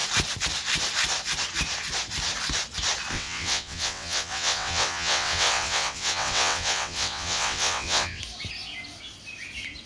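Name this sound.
scraping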